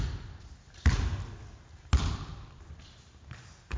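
Basketball bouncing on a gym floor: three loud thuds about a second apart and a softer one near the end, each echoing in the large hall.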